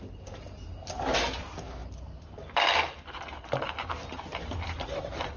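Dry dog kibble poured from a small metal cup into a dog's food bowl: a rattling rush, loudest about three seconds in, then light clinks and clicks as the dog eats from the bowl.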